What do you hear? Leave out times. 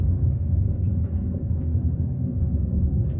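Tram running along its rails, heard from on board.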